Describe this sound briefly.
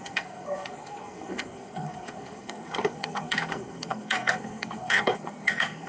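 Irregular sharp clicks and taps of hands handling wiring and small plastic parts beside a car battery.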